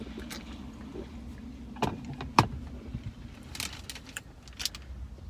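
A drink can and snack packaging handled in a car cabin, over a steady low hum: two sharp clicks about two seconds in, then a run of small crinkles and taps around four to five seconds.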